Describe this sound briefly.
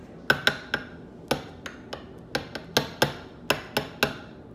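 Metal spoon knocking repeatedly against a bowl while mashing banana slices into whipped topping.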